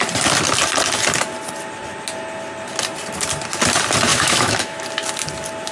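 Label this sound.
packaging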